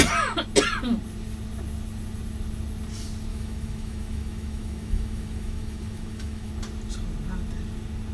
Cramped elevator
Escalators en de elevator (030) at the shops in the Pathé Spuiplein building. Elevators are interesting places where people are involuntary cramped together. Very unnatural.
Recorded as part of The Hague Sound City for State-X/Newforms 2010.
The Hague, The Netherlands